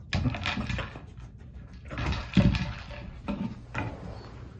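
A duck toller sniffing and nosing a plastic blender bottle with kibble inside across carpet, in irregular scuffling bursts with a few sharp clicks as the bottle is pushed and rolls.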